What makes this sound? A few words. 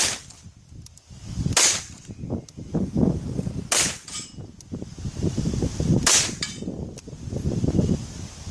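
pistol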